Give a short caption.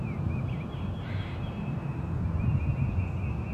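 Spring forest birdsong: a songbird repeating short, rapid trills over and over.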